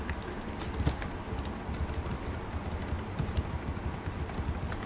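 Computer keyboard keys clicking in an irregular run of key presses as code is typed.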